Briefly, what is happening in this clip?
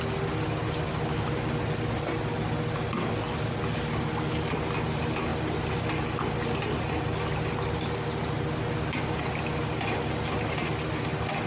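Red-hot railroad-spike knife blade quenched in a can of motor oil: the oil crackles and sizzles with scattered sharp pops over a steady low hum.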